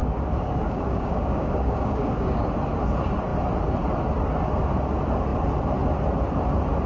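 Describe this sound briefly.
MBTA Red Line subway train heard from onboard while running at speed: a steady rumble of wheels on rail.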